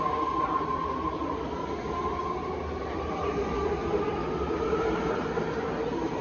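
BART Fleet of the Future electric train pulling out of an underground station and accelerating past: steady rumble of wheels on rail with a motor whine that dips slightly and then climbs in pitch as it gathers speed.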